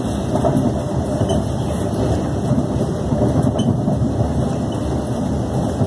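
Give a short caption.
Steady running rumble heard inside the carriage of a Class 350 electric multiple unit as it travels along the track, with a few faint clicks.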